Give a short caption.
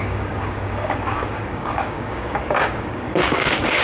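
Clear plastic bags packed with small white LEGO bricks being handled, the plastic crinkling and the bricks rattling inside, after a few light knocks of cardboard box trays being set down.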